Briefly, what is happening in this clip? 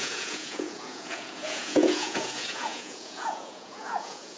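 Kennel dogs barking rapidly and without a break.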